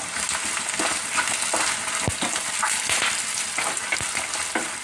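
Dried red chillies, garlic, ginger, green chillies and curry leaves sizzling in hot oil in a non-stick pan, being stirred and roasted for a pickle masala. A spatula scrapes through them and knocks sharply on the pan several times.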